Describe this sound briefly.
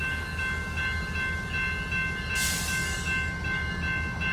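Railroad grade-crossing bell ringing over and over while a BNSF freight train's diesel locomotives approach at low speed, their engines rumbling low underneath.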